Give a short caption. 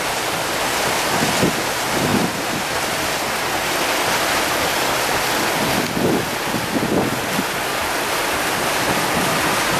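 Wind buffeting the microphone over a steady rush of water from the moving paddle boat. The noise shifts abruptly a few times.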